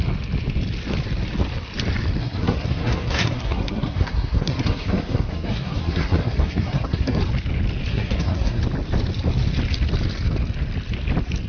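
Wind buffeting an action camera's microphone on a hardtail mountain bike riding down a rough dirt trail: a steady low rumble, broken by scattered sharp clicks and rattles from the bike and tyres over stones and bumps.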